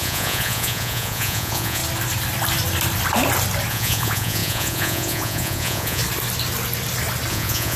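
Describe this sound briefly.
Water running and trickling steadily in a koi pond, with small clicks and splashes from koi feeding on floating pellets at the surface, and a steady low hum underneath.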